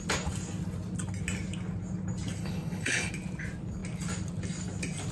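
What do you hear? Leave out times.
Forks clinking and scraping on dinner plates as people eat.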